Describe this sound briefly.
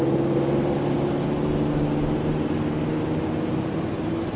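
Downtown city street traffic: the engines of passing vehicles rise and fall in pitch as they accelerate and ease off, over steady road noise.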